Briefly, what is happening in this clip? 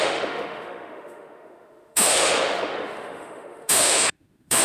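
Gunshots from rifles and a pump shotgun.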